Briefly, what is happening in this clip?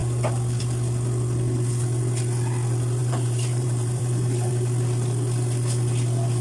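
Broth simmering and bubbling in an aluminium wok around blocks of rice vermicelli, with scattered faint crackles over a steady low hum.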